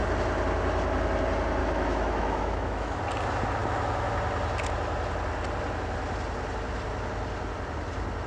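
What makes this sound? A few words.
truck engine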